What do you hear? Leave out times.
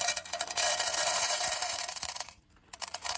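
Dried popcorn kernels poured from the bag into an empty aluminium mess tin: a dense rattle of many hard kernels hitting the thin metal.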